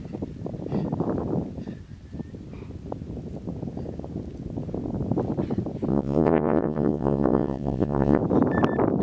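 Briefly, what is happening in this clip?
Wind buffeting the microphone.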